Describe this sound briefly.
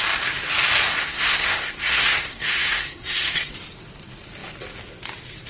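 Brittle cornstarch crunchies being crushed, crackling and crumbling in four stretches of dense crunching, with quieter crumbly rustling between them.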